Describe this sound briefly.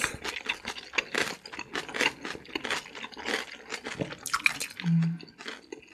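Close-miked eating.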